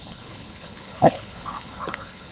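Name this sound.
geese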